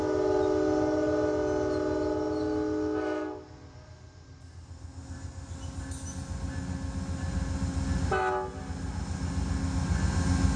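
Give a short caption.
Two Amtrak GE Genesis P42DC diesel locomotives pulling a passenger train away from the station.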